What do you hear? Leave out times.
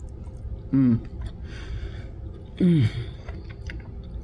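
A person chewing a mouthful of soba noodles.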